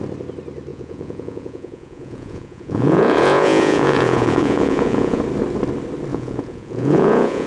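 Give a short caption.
Fifth-generation Ford Mustang's engine breathing through a newly fitted aftermarket exhaust.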